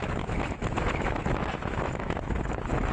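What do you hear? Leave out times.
Typhoon wind blowing hard and buffeting the microphone: a loud, continuous rush of noise, heaviest in the low end.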